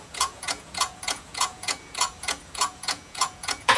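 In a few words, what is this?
clock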